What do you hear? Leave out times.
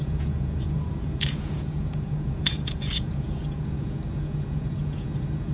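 Scattered small metallic clicks and taps of a magnetic screwdriver and screws fixing a low-profile bracket to a PCIe Wi-Fi card.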